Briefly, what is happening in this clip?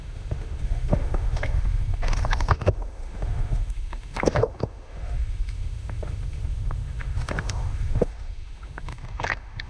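Water rumbling and gurgling against an underwater camera's housing just below the surface: a heavy low rumble with frequent irregular knocks and crackles.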